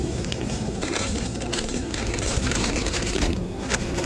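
A small plastic bag of ground coffee crinkles as it is handled and tipped out over a kettle, with quick irregular crackles from about a second in. Under it runs a steady hiss.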